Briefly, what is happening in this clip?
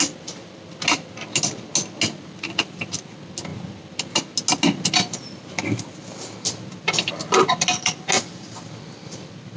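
Irregular small clicks and taps of a small screwdriver and fingers working the plastic and metal parts inside a Sony Alpha 58's lens mount, freeing the pellicle mirror.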